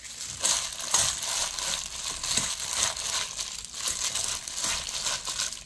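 Hands tossing and squeezing blanched small green onions coated with chili flakes and perilla oil in a stainless steel bowl, making an irregular, continuous rustle that starts just after the beginning.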